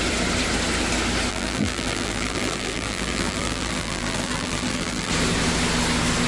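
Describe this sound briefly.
Steady hum and water-rushing hiss of aquarium pumps and filtration running.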